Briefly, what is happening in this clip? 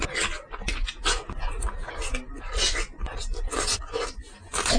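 Close-up wet eating sounds as a soft orange fruit jelly is bitten, sucked into the mouth and chewed, in a quick, uneven run of squelches and mouth smacks.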